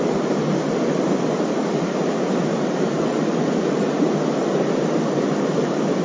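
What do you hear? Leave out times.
Steady rush of a shallow river running over rocks in a riffle.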